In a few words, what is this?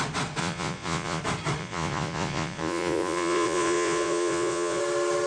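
steam locomotive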